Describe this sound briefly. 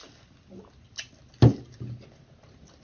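Egg rolls being eaten fast: chewing and biting mouth sounds with scattered small clicks. Two sharp knocks stand out.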